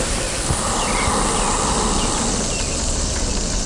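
Fishing line running off the spool of a spinning reel during a long-range cast, a steady buzzing hiss that thickens about a second in.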